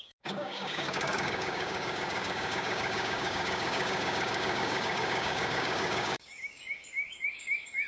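A loud, rough, even engine-like noise, fitting a miniature tractor's running sound, goes on for about six seconds and cuts off suddenly. Birds then chirp in quick repeated calls.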